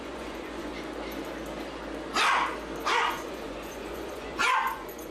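A small dog barking four short barks in two pairs, during a tug-of-war game with a leash.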